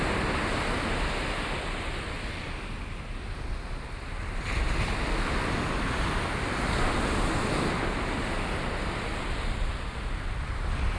旗津海水浴場, Kaoshiung City - Walking on the beach
Walking on the beach, Sound of the waves, Hot weather, Tourist